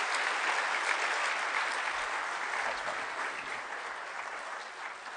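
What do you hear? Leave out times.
Audience applauding.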